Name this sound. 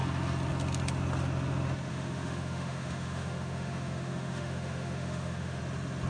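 boat engine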